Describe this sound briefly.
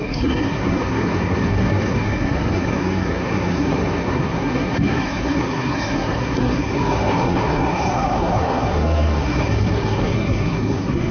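Steady mechanical rumble and hum of a running TK6513 CNC horizontal boring and milling machine.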